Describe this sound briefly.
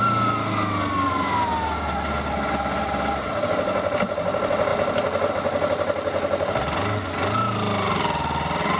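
2010 Kawasaki Ninja 250R's parallel-twin engine running under way, its revs rising and falling with the throttle.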